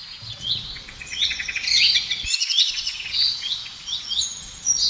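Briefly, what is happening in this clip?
Small birds chirping and singing.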